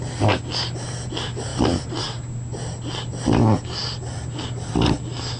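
Dog reverse sneezing: a rapid, continuous train of forceful noisy inhalations through the nose, about three a second, with four louder gasps spaced a second or more apart.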